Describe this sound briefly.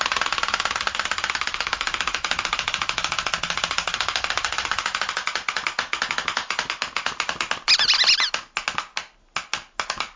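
Squeaky dog toy squeezed over and over.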